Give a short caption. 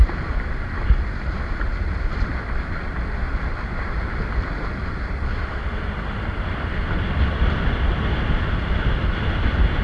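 Steady wind rumble on an action camera's microphone mixed with sea water rushing and splashing past a kiteboard riding through light chop.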